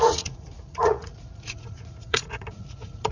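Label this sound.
dog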